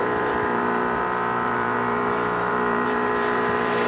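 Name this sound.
coffee machine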